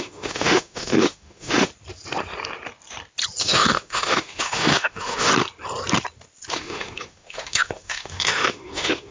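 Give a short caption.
Shaved ice being crunched and chewed right at a microphone held to the lips.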